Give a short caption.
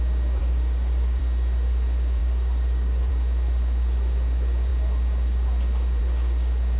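Loud, steady low-pitched hum of background noise in the recording, unchanging throughout, with nothing else standing out above it.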